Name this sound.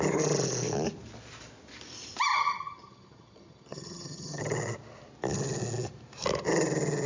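dog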